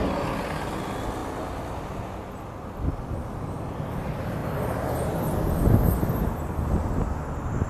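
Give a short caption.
City transit bus engine running at a stop.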